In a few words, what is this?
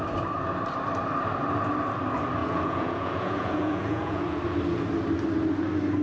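tram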